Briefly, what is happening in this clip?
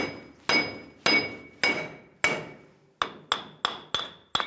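Short-handled sledgehammer striking again and again on the back of a Ram 1500's front wheel hub and bearing assembly, driving the corrosion-stuck hub out of the steering knuckle.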